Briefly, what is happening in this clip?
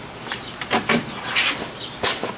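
Molder's spoon tool scraping and picking at rammed green molding sand around a casting pattern, cutting the sand down to the parting line: a scatter of light scratches and clicks.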